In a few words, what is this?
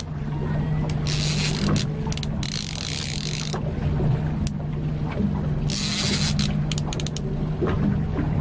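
fishing reel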